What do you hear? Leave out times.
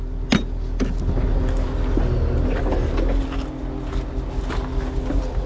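Duramax diesel tow truck idling with a steady low hum.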